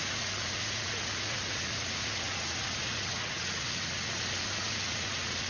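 Steady engine noise: a constant low hum under a broad, even hiss that does not change.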